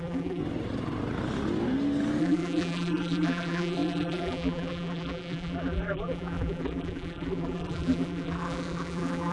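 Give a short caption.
Off-road dirt bike engine under hard acceleration, its pitch climbing and dropping back again and again as the rider shifts through the gears, with other bikes' engines running close by.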